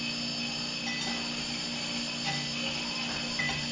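A few faint clinks, about a second apart, of metal utensils against ceramic as a wire whisk and a spoon work a dalgona coffee mixture in a bowl and mug, over a steady low hum.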